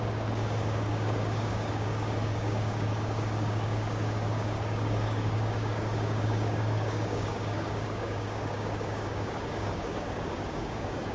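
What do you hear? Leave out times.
Cab noise of a 1968 International Harvester 1100D pickup driving along the road: its 345 cubic-inch V8 running steadily with a low drone, under a broad rush of road and tyre noise.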